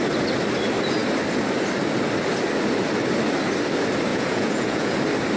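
Shallow river running over stones, a steady rushing wash, with a few faint bird chirps about half a second in and again near the end.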